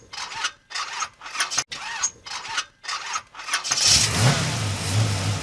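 Car engine being started: a string of short, separate bursts, then about three and a half seconds in it catches and settles to a steady low idle.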